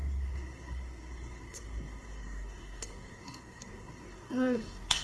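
A few faint clicks of a metal fork against a dinner plate. Near the end come a short hummed "mm" and then one sharp clink, the loudest sound.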